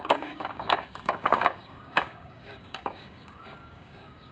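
Pit bull terrier tugging and shaking a plastic bag tied to a rope: a quick run of sharp crinkling and snapping sounds for the first couple of seconds, then a few single snaps.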